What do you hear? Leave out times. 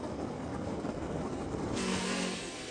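A motorboat running under way, with heavy wind noise on the microphone.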